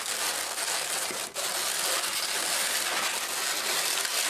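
Latex modelling balloons squeaking and rubbing against each other as they are twisted and locked together. A continuous dense crackle of rubber on rubber, with a brief break about one and a half seconds in.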